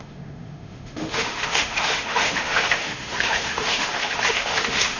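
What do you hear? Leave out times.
Wire whisk beating a wet egg-and-sugar mixture in a bowl: fast, even strokes with the wires clicking and scraping against the bowl.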